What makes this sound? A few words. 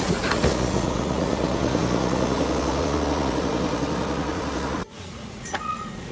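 bus engine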